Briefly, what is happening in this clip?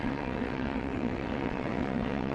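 BNSF freight train with diesel locomotives approaching and passing.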